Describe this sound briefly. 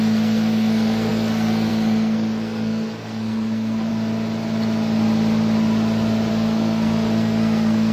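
Motorboat engine running steadily at a constant speed, heard loud from on board.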